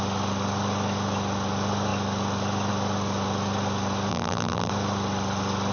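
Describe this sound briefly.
Ariens self-propelled push mower's single-cylinder engine running steadily and smoothly, freshly started after sitting unused.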